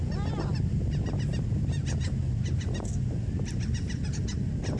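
Gulls calling over and over in short, honking cries, over a steady deep rumble.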